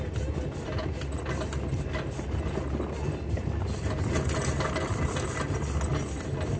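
Jeep Wrangler JK engine running steadily at low trail speed as it rolls over gravel, with a low hum and many small clicks and rattles throughout.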